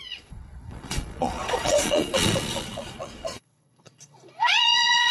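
A kitten scrabbling on a cardboard scratcher pad, a rustling, scratching noise with small clicks. After a cut, a dog gives a loud, long, high-pitched whine near the end, rising slightly and then falling.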